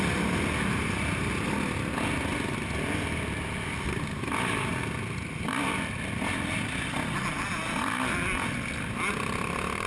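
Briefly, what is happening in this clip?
Onboard sound of a motocross bike ridden on a dirt track: the engine revving up and down as it accelerates, with wind buffeting the microphone and knocks from the bumps.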